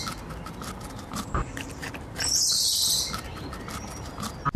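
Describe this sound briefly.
A run of different animal sounds. First come two short, high hissy bursts.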